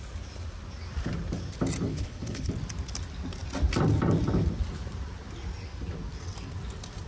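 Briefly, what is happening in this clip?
Open grill fire crackling and popping under a grate of bananas and pork, with three louder, brief noisy bursts.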